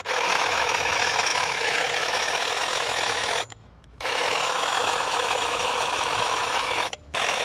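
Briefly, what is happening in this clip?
TOTAL THTLI20461 cordless lithium-ion hedge trimmer running, its reciprocating blades cutting through a leafy bush.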